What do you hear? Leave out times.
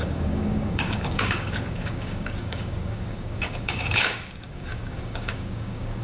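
Small steel bolts clicking and clinking as they are handled and set into the bolt holes of a ZF 5HP24 automatic transmission valve body.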